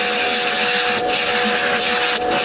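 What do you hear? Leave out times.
Bench grinder with a wire wheel scratching rust and old paint off a small pressed-steel toy truck part.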